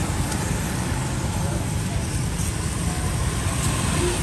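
Steady low rumble of outdoor street noise with faint, indistinct voices.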